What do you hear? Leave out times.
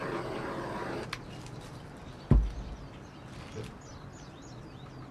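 Outdoor background of small birds chirping, with a steady low hum.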